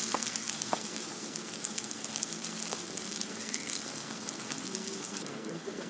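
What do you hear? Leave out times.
Burger buns and beef patties sizzling in oil on a flat-top griddle, a steady dense hiss.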